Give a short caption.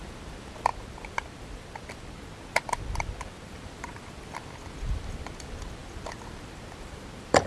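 A rifle magazine being loaded by hand with .260 Remington cartridges: scattered small metallic clicks and clinks, a few of them sharper and ringing briefly.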